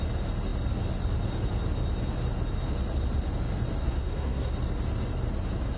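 Steady low rumble of a car ferry's engines running, with a thin, high, steady whine above it.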